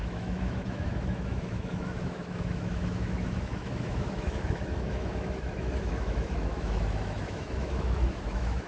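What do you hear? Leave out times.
Street traffic on a bridge: car and minibus engines running and passing in slow-moving traffic.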